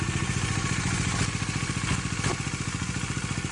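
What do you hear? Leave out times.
Bajaj Dominar 400 single-cylinder engine idling with an abnormal knocking from the engine.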